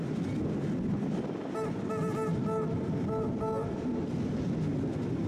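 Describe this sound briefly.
Victorian Railways Tait electric suburban train running, heard from an open window on board: steady rumble and clatter of the wheels on the track.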